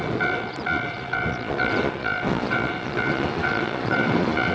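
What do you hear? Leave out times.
Level-crossing warning bell ringing in even, repeating dings while a JR West limited-express electric train approaches and passes at speed.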